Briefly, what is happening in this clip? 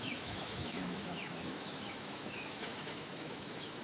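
Steady high-pitched insect chorus.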